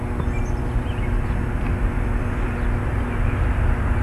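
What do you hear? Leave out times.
NJ Transit GP40PH-2B diesel locomotive approaching at the head of a commuter train, its engine and wheel rumble growing louder.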